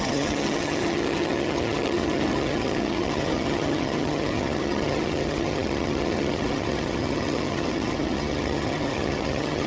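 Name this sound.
garbage truck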